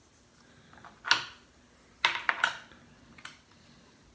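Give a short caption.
Irregular sharp plastic clicks and snaps from a Kindle e-reader's casing and screen assembly being handled and pried apart with small tools, about a dozen in all with a few louder ones.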